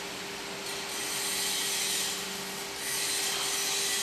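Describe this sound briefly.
Power-tool noise from a CNC drilling machine.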